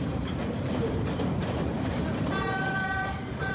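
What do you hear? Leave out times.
New York City subway trains rolling through an elevated terminal, with a steady rumble and clatter of wheels on the rails.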